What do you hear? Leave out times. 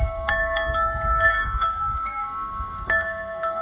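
Wind chimes ringing.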